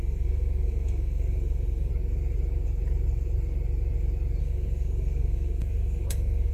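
Car engine idling, a steady low rumble with an even pulse. A few light clicks, mostly near the end, from buttons on a handheld OBD2 scan tool.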